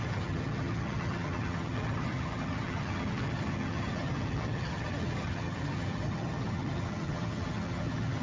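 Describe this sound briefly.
Union Pacific SD70ACE diesel locomotive, a mid-train distributed power unit, running steadily under power as it rolls along at speed, heard while pacing alongside it. A deep, even hum with a steady higher tone above it.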